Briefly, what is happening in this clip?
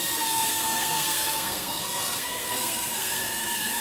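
Power drill running at high speed, drilling holes through aluminium aircraft skin. Its whine dips slightly in pitch as it bites.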